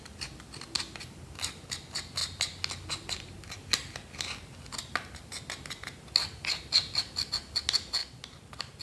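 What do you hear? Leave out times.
A thin metal pick scratching and crumbling pressed eyeshadow out of the pans of a plastic palette, a dense run of fine scratches and clicks.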